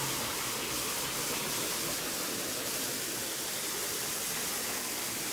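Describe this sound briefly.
Waterfall pouring down rockwork, a steady loud rush of falling and splashing water.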